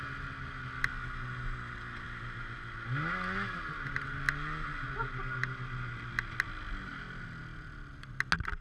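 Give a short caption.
Polaris Assault 144 snowmobile's two-stroke engine revving up and down over and over as the throttle is worked, heard from the rider's seat.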